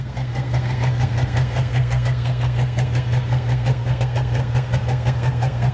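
A pulling tractor's engine running steadily at an even, low pitch, with a regular pulse in its sound.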